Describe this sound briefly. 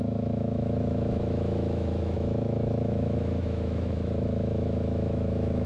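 Motorcycle engine running under way at a steady cruising speed.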